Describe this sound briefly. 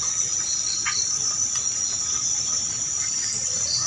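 Insects chirring in a steady high-pitched drone.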